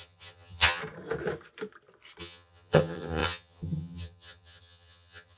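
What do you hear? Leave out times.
A stiff plastic brush scrubbing hardened paste off the threads of a carbon Race Face Next SL crank arm and its spindle: a run of short, quick brushing strokes.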